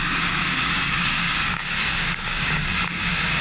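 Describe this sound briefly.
Cessna 150's four-cylinder Continental O-200 engine and propeller running as the plane rolls along the runway, heard from a camera under the wing, with crosswind gusts buffeting the microphone.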